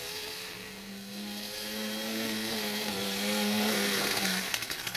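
Suzuki JR50 mini dirt bike's small single-cylinder two-stroke engine running under way, its pitch wavering as the throttle is worked. It swells a little about four seconds in, then fades into a rougher, choppier noise near the end.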